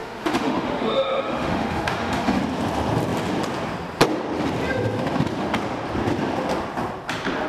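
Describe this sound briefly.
Skateboard wheels rolling on a wooden bowl, a continuous rumble that swells and fades as the skater carves up and down the walls. Several sharp clacks of the board hitting the deck or coping cut through it.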